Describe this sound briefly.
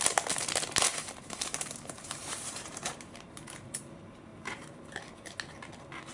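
Small paper and plastic wrappings being handled, crinkled and unfolded by hand.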